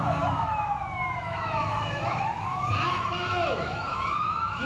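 Fire truck sirens wailing, several rising and falling tones overlapping, over a low steady hum.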